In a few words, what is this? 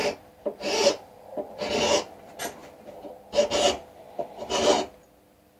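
file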